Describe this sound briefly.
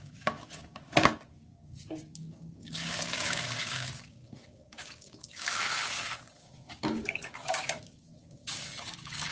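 Small shallots being washed by hand in a plastic colander sitting in a basin of water: water splashing and sloshing in irregular bursts, with drips and a couple of sharp knocks.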